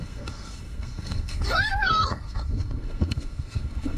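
Wind rumble and knocking from a handheld camera as the person filming moves quickly across grass, with one high, wavering call about two seconds in.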